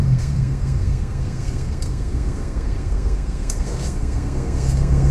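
Steady low mechanical hum, with a brief hiss at the start and a few light clicks later on.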